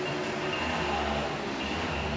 Daren St., 淡水區, New Taipei City - Fire engines
Traffic sound, Fire engines, Wet and cold weather
Zoom H2n MS+XY